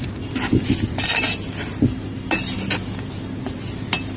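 Metal hand trowel digging into potting soil to loosen it: a few separate strokes, scraping and clinking as the blade hits the pot, with one longer scrape about a second in.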